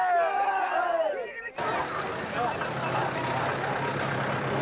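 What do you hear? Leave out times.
Crowd of men shouting and cheering, many voices overlapping.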